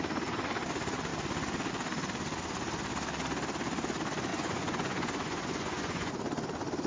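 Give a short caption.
Steady rushing noise of aircraft engines running on an aircraft carrier's flight deck.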